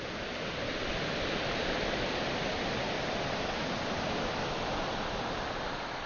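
Surf on a shingle beach: the hiss of a wave washing in, swelling after about a second and fading away near the end.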